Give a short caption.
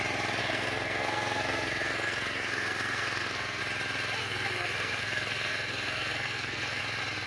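Small petrol engine of a walk-behind mini tiller (rotary cultivator) running steadily under load while its tines dig through soil.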